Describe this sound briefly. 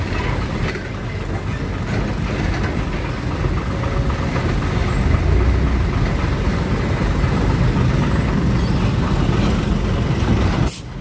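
Heavy trucks driving past one after another, engines running.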